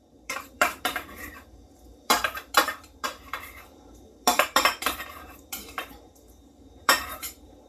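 Metal spoon scraping and clinking against a yogurt container and a stainless steel mixing bowl as thick yogurt is spooned out, in irregular groups of short clinks and taps.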